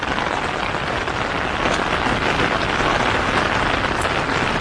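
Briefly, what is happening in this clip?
Steady rain falling in a forest, with a dense patter of drops on an umbrella held overhead.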